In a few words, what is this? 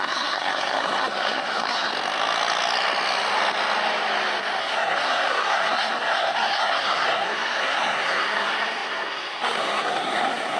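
tractor engine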